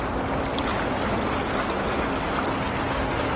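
Japan Coast Guard survey ship Heiyo (HL11) under way, a steady low engine hum under a wash of wind noise on the microphone.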